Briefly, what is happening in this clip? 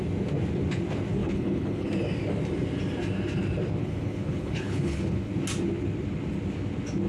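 Electric train running on rails, heard from inside the carriage: a steady low rumble of wheels on track with scattered sharp clicks over rail joints and points.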